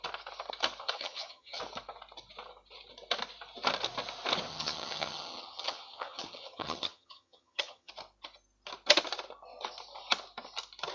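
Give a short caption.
Plastic paper tray of a Brother DCP-T710W ink tank printer being adjusted by hand: clicks, rattles and sliding scrapes as its guides and extension are moved.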